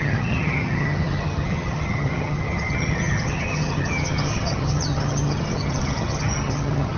berlin, bergmannstraße: friedrichswerderscher friedhof - the city, the country & me: cemetery of dorothenstadt's and friedrichswerder's congregation
cemetery ambience, birds
the city, the country & me: april 24, 2011